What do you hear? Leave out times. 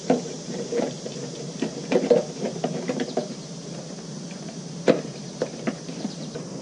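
A motorcycle headlight being pressed into its bucket by hand: irregular light clicks and knocks of the metal and plastic parts, over a steady faint hiss.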